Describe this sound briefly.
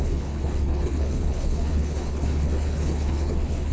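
A car driving along a street, heard from inside the cabin: a steady low engine and road rumble.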